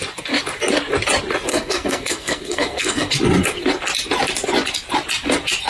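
Close-miked eating: wet smacking, sucking and chewing in many quick irregular clicks as meat is gnawed off a braised pork bone, with one duller knock about three and a half seconds in.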